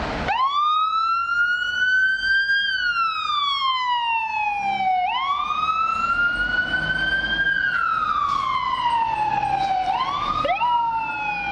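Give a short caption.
Fire-truck mechanical Q sirens winding up and coasting down over and over, each cycle rising quickly.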